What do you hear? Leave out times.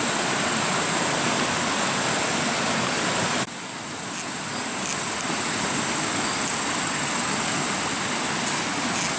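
Steady rushing of a shallow, rocky stream flowing over stones.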